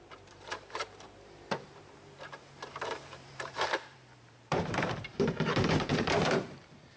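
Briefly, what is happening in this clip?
Split firewood being handled: scattered sharp knocks of pieces striking one another.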